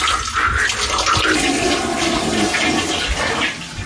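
Water rushing and gurgling in a toilet bowl, starting suddenly and dying away near the end.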